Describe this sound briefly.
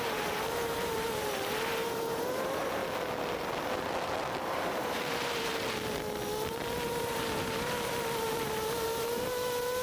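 Mini racing quadcopter's brushless motors (2208, 2000 kV) and propellers whining, heard from its onboard camera, the pitch wavering up and down constantly with throttle changes, with repeated rushes of wind noise.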